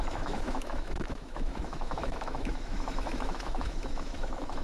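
Mobility scooter rolling along a bumpy dirt trail strewn with dry leaves: a steady low rumble with many irregular clicks and crackles from the ride over the rough ground.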